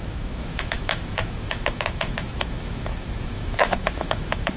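Hot glue gun's trigger feed clicking as the trigger is squeezed to push out glue: faint, sharp clicks in two irregular runs, one starting about a second in and another near the four-second mark.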